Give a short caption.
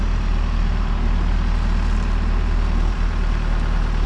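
Diesel engine of a JLG 10/55 telescopic loader running under load as it travels and lifts logs, its engine note stepping up and down a few times with the throttle.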